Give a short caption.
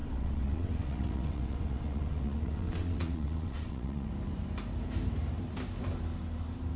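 Alexander Dennis Enviro400 Trident double-decker bus running, heard inside the passenger saloon: a steady low engine drone whose note rises and falls several times as it pulls and changes gear, with no 'hoovering' whine.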